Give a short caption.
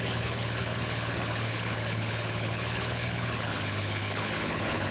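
Armoured vehicle's engine running steadily while the vehicle drives, heard from its open top deck.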